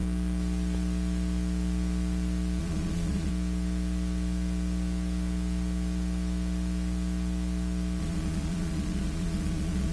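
Steady electrical mains hum with a faint hiss: transfer noise on the soundtrack of a silent film, with no sound from the scene itself.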